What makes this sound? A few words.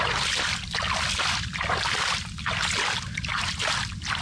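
water splashing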